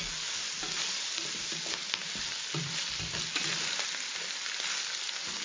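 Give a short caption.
Beef and green vegetables sizzling in a steel wok, with a wooden spatula stirring and scraping against the pan.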